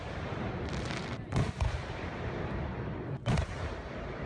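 Aerial firework shells bursting: a loud bang about one and a half seconds in, a smaller report just after it, and another loud bang about two seconds later.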